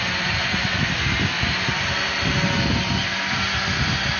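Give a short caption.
Steady hissing drone of machinery at work on the hull in the dry dock.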